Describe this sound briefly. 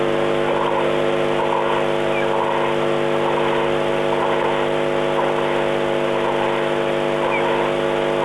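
Steady electrical hum running under the outdoor sound of a waterhole webcam. Over it come faint animal calls: a few chirps early on.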